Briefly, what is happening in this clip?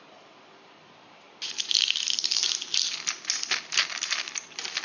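A string of short kitchen sounds.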